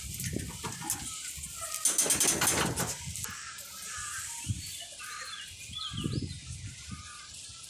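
Footsteps clattering over a metal pier gangway, loudest about two to three seconds in, with short bird calls and low thumps around them.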